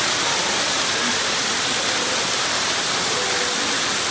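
Waterfall pouring onto mossy rock close by: a steady, even rush of falling water.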